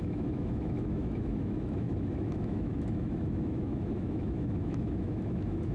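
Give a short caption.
Steady cabin noise inside an Airbus A320-232 on approach to land: the wing-mounted IAE V2500 turbofans and the rush of air past the fuselage, heard from a window seat over the wing. A low, even rumble that holds steady throughout.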